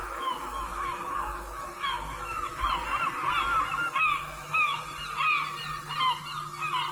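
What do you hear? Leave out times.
A flock of birds calling.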